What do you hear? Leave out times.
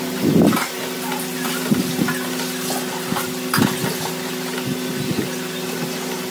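Bread dough being kneaded by hand on a tabletop.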